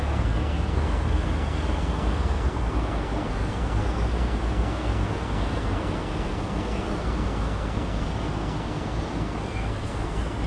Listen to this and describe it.
Soundscapes > Urban
2025 04 11 18h08 - Quillan XY
Subject : XY recording of the bus stop center of Quillan Date YMD : 2025 04 11 18h08 Location : Quillan France. Hardware : Zoom H2n XY Weather : Processing : Trimmed and Normalized in Audacity. Notes : Facing north.
2025, Spring, Xy, April, Quillan, France